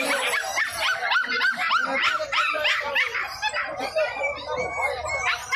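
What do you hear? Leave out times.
Many puppies yapping and yelping at once: a dense, overlapping run of short, high yips with no let-up.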